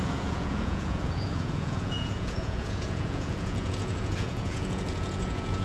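Busy street ambience dominated by a steady low rumble of vehicle traffic, with scattered light clicks and clatter over it.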